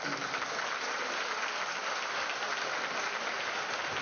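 Audience applauding: many hands clapping in a dense, steady clatter that starts as the thanks end and holds throughout.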